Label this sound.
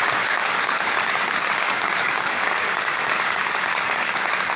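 crowd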